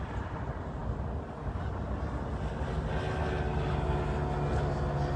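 Wind buffeting the microphone in a low rumble, with a distant engine's steady hum coming in about halfway through and slowly growing louder.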